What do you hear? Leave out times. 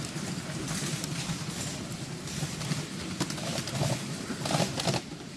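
Ride-on miniature railway train running along the track: a steady rumble and clatter of the passenger cars' wheels on the rails with scattered sharp clicks.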